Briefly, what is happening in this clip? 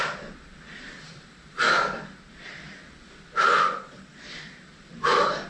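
Heavy breathing from exertion during a plank exercise.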